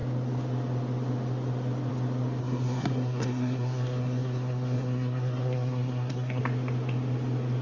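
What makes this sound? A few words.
kitten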